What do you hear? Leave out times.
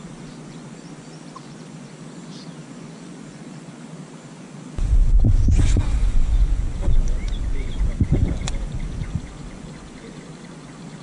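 Mostly quiet outdoors at a pond.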